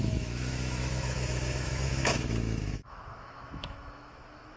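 Sport motorcycle engine running hard as the bike passes close by, with a brief burst of noise about two seconds in. It cuts off abruptly about three seconds in, leaving a faint, distant engine.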